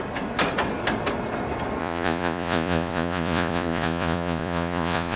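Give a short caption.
Diesel locomotives passing close by: a steady low engine rumble with many sharp, irregular clacks and knocks from the wheels on the rails.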